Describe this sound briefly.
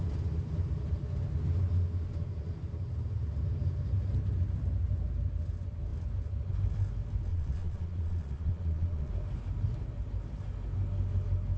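Caterpillar 3208 turbodiesel V8 of a 1987 Ford C8000 fire engine running with a low, steady drone under way, heard from inside the cab.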